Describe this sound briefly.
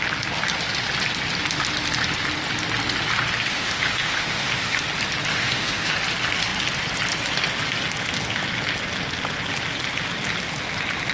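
Steady rain falling on a wet paved street, a constant hiss full of fine drop patter.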